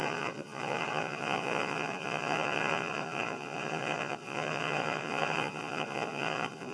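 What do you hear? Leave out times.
Atomic 4 four-cylinder gasoline inboard marine engine running steadily at low throttle, pushing the small boat along.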